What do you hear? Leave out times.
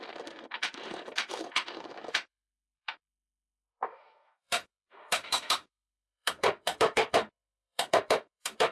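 Small magnetic balls clicking sharply as they snap together, singly and in quick runs.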